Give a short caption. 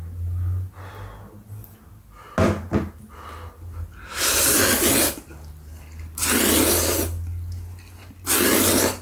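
Slurping steaming-hot instant ramen noodles.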